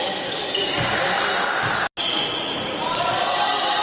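Live basketball game sound in an indoor gym: a basketball bouncing on the court and voices from players and benches. The sound cuts out for an instant about halfway through.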